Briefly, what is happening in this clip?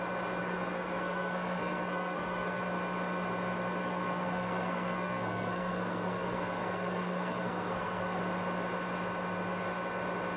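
Supermax YCM-40 CNC knee mill running a cut: the spindle turns steadily while an end mill machines an aluminium part. The result is a constant hum with several high steady tones and no breaks.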